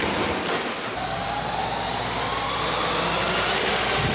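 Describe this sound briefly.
Traxxas RC monster truck driving across a concrete floor, its tyres rolling and its motor whining higher as it speeds up, with a few sharp knocks as it hits and comes off a small ramp.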